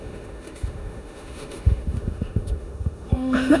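A person chewing a bite of chicken wing: a few soft knocks and mouth sounds about two seconds in, then rapid bursts of laughter near the end.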